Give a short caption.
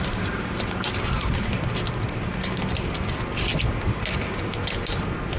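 Light metallic clicks, taps and rattles of a spanner working a bicycle seatpost's saddle clamp as the saddle is fitted and tightened, with a few dull knocks among them.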